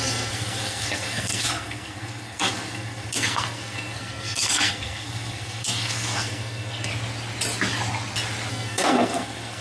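Flat metal spatula scraping and knocking against a black wok while stirring a wet paneer and vegetable masala, in scattered short strokes, the loudest about eight and a half seconds in. The freshly watered masala sizzles faintly under a steady low hum.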